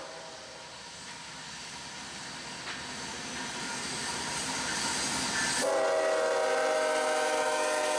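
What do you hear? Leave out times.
Air horn of a CSX freight locomotive sounding the grade-crossing signal: long, long, short, long.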